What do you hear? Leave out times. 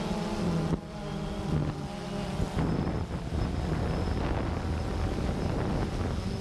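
DJI Phantom 2 quadcopter's motors and propellers droning close to the camera, their pitch shifting several times as the drone manoeuvres.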